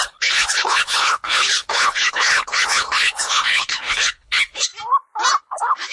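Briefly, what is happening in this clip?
Black-crowned night herons calling: a dense, loud run of rapid croaking calls from several birds overlapping one another.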